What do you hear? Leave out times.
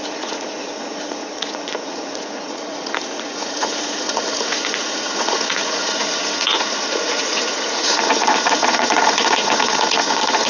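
Cornstarch-coated chicken strips frying in hot oil in a wok.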